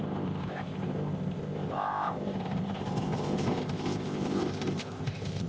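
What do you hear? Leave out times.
Distant voices calling out over a steady low rumble.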